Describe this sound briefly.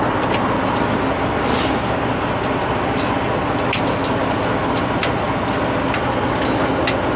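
A heavy truck engine idling steadily.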